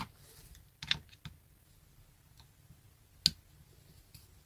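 A few short, sharp clicks of a screwdriver and wire against the brass terminal screws of an electric motor's terminal block: the loudest right at the start, two close together about a second in, and one more about three and a half seconds in.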